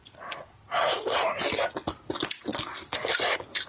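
Close-miked mouth sounds of eating: two noisy slurps, about one and three seconds in, with small clicks between them.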